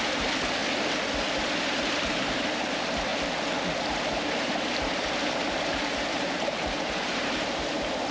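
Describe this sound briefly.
Muddy river water rushing and churning fast over rock ledges close to the microphone: a steady, even rush of water.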